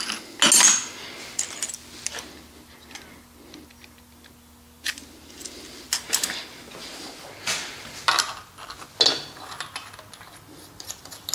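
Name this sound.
metal tools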